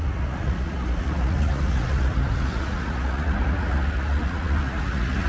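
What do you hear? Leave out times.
Road traffic on a wet city road: a steady low rumble of engines.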